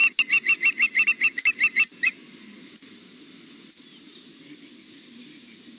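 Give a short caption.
Young osprey calling.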